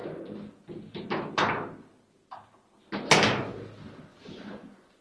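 Table football play: sharp knocks of the ball against the plastic figures and of the rods at the table's edges, a few in quick succession in the first two seconds and the loudest about three seconds in.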